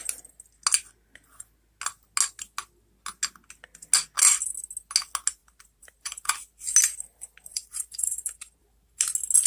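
Light metallic clicks and scrapes of 1911 pistol parts being handled during reassembly, as the recoil spring is seated and the slide is fitted onto the frame. Scattered irregular clicks, the sharpest about four seconds in and a cluster near the end.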